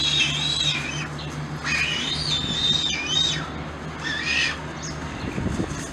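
Cinereous vulture calling during copulation: three high-pitched wavering calls, the last one short.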